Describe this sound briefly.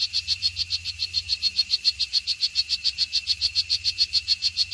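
Holstein cattle mooing, several long moos.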